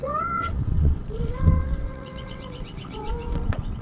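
A cat meowing three times: a short rising call near the start, one long steady call in the middle, and a short call a little after three seconds in.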